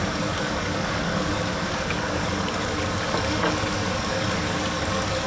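Steady machine-like hum with a low tone running through it, and a single light click about three and a half seconds in.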